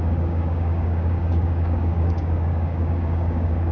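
Steady low drone of an airliner's cabin: engine and air-conditioning noise holding an even level, with a couple of faint clicks.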